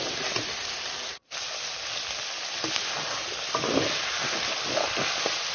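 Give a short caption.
Chicken pieces frying in hot oil in a kadai, sizzling steadily while a metal spatula stirs and scrapes against the pan.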